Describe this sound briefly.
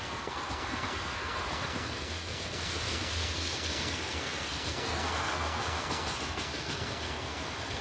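Freight train of tank cars rolling past at close range: a steady, continuous rumble of steel wheels on the rails.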